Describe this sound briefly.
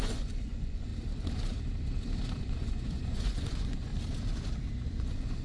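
Steady low rumble of a car driving at highway speed, tyre and road noise mixed with wind noise, heard from inside the car.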